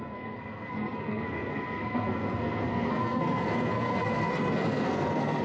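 JR Freight EF210 electric locomotive hauling a container freight train, approaching and passing close by: the rumble grows steadily louder until the locomotive passes about three and a half seconds in, then the container wagons keep rolling past. A steady high whine runs through the approach.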